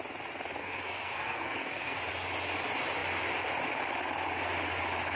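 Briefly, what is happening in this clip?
Engine and rotor noise of a C-130-type four-engine turboprop tanker flying with two Black Hawk-type helicopters: a steady low hum under a broad rushing drone, growing steadily louder as the formation approaches.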